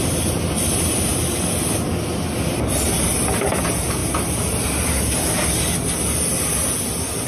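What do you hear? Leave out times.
Compressed air hissing as it blasts dust out of a seed cleaning machine.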